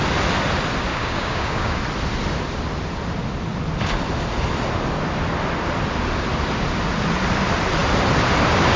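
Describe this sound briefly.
Sea waves breaking and washing on the shore in a steady surf.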